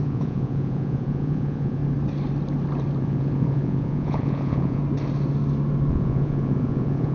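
Steady low drone of a distant boat engine, with a few faint short clicks and rustles.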